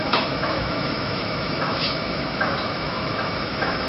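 Graphite pencil working on drawing paper, faint, with a few sharp ticks as the pencil taps and strokes, over a steady hiss.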